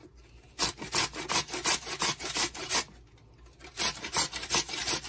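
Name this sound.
grater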